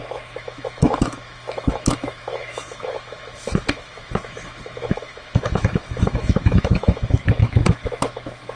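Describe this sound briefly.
Computer keyboard and mouse clicks: scattered single clicks.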